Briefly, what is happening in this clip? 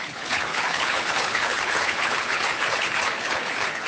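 Audience applauding.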